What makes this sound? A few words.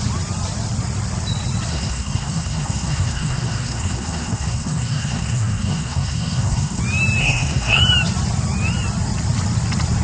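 monkey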